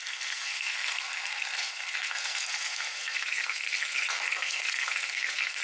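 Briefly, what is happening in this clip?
Salmon fillets sizzling as they pan-fry in hot oil.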